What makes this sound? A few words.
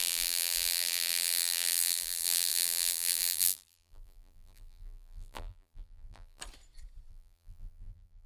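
air hammer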